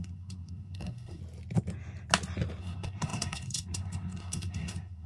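Irregular light clicks and taps from hands and a box cutter working at the plastic shrink wrap on an album box, over a steady low hum.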